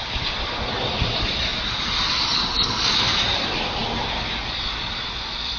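A car driving slowly through standing floodwater, its tyres swishing through the water. The noise swells to its loudest about halfway through, then eases off.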